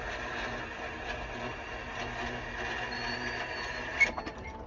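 Railroad crossing warning bell ringing steadily as the crossing gates rise, cut off with a sharp click about three-quarters of the way through. Near the end, a faint, steady, distant locomotive horn begins.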